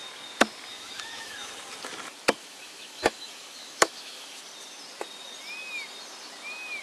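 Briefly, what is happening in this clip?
Heavy knife blade chopping chicken on a wooden block.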